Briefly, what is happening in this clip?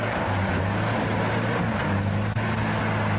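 UAZ-469 off-roader's engine running under load as it drives slowly through mud.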